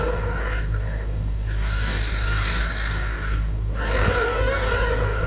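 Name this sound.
breathing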